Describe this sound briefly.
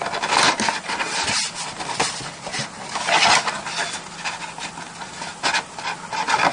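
Cardstock box lid being worked down over a tight-fitting base by hand: card scraping and rubbing against card in irregular bursts, with scattered taps and knocks from handling.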